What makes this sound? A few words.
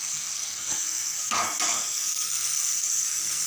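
frying pot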